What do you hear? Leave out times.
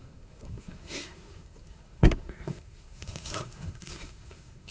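A few sharp knocks.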